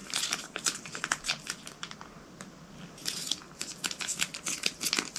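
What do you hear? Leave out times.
A small foil-lined MRE food packet being torn open and handled: faint crinkling and tearing of the foil laminate in many short crackles.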